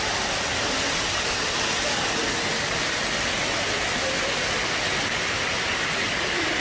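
Water from an artificial rock waterfall spilling over stone ledges and splashing into a pool, a steady, even rush of falling water.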